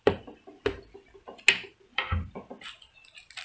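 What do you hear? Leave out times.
Desk handling noise.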